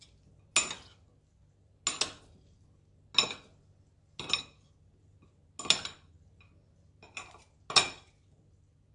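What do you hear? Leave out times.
Metal fork and spoon tossing a salad of raw sliced artichokes in a white ceramic dish.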